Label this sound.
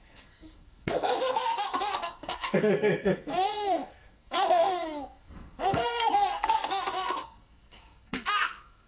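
baby laughter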